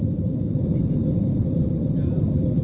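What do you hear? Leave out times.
Jet airliner cabin noise during the climb after takeoff: a steady low rumble of the engines and rushing air, with a steady hum running through it, heard from inside the cabin.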